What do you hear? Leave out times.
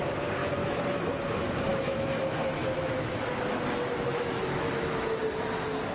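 A steady engine drone with one clear tone that slowly falls in pitch, over a constant hiss.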